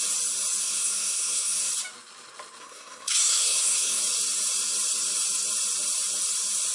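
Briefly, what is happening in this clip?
An agate ring stone being ground against the spinning flat lap of a faceting machine.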